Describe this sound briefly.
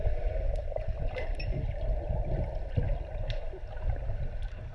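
Muffled underwater pool sound picked up through a submerged camera.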